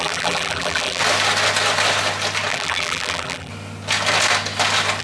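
Sultanas poured from a crinkling plastic bag into a glass bowl of flour, the dried fruit pattering in. A dense rustle for about three and a half seconds, then a few scattered rustles as the last ones are shaken out.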